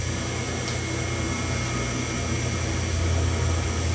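Low, steady hum with an even background hiss: room tone with no distinct event.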